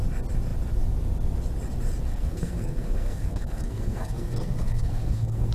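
Nozzle of a white school-glue squeeze bottle scraping lightly along construction paper as a line of glue is laid down, making faint, scattered scratching sounds over a steady low hum.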